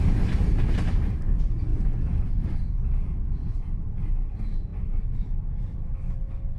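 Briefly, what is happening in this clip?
Cabin noise on the upper deck of a double-decker bus in motion: a heavy engine and road rumble with rattling and clattering.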